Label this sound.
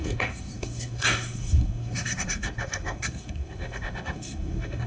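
marker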